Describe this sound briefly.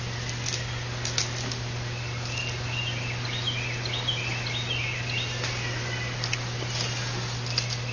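Fresh parsley being cut by hand with a small paring knife, the bunch rolled up in the fingers.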